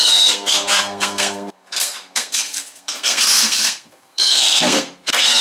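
Cordless drill-driver driving screws into wood in about five short runs with brief pauses between them, its motor whine wavering as each screw bites, fastening a mahogany support block to a bulkhead.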